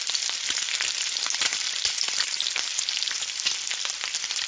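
Bacon frying on a flat top griddle: a steady sizzling hiss with frequent sharp crackles and pops of spitting fat.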